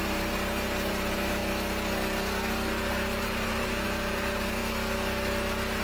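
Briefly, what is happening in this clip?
The 13-horsepower engine of a high-pressure sewer jetter runs at a steady speed, driving the pump while the jet hose clears a blocked drain line, with a steady hiss over it.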